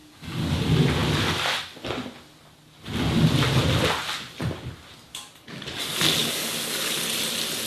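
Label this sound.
pouring water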